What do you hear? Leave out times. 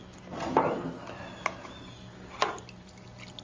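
A metal can of premixed two-stroke fuel handled and tipped, the fuel sloshing inside in several short bursts.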